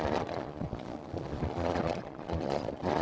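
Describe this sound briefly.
Close crackling and rustling of plastic protective sheeting rubbing against the microphone, over a steady low hum of buzzing wild honeybees.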